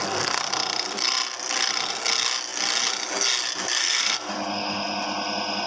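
Turning chisel cutting a wooden spinning-top blank on a small lathe: a rasping scrape that comes in uneven strokes. About four seconds in it changes abruptly to a steadier sound with a low hum.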